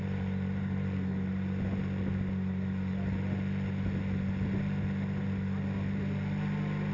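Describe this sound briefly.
RC model airplane's motor and spinning propeller, recorded from on board the plane and running steadily through the flight. Its pitch shifts slightly a couple of times as the throttle changes.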